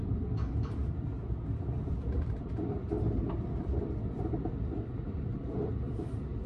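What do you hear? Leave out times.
Running noise inside the passenger cabin of a JR West 289 series electric limited express train: a steady rumble of wheels on rails, weighted to the low end.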